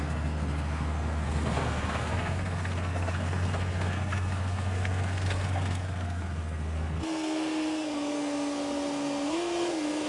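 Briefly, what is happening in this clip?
Railway snow blower working through deep snow.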